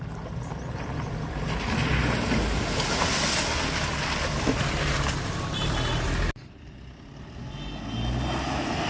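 Mahindra Bolero diesel SUV driving over rough, muddy ground, its engine running with tyre and body noise. It grows louder about two seconds in as the vehicle passes close, cuts off abruptly past the middle, then rises again as the vehicle drives on.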